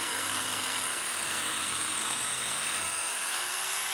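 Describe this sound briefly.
Harbor Freight (Chicago Electric) SDS rotary hammer drill #69274 running in hammer mode, boring through a concrete foundation wall.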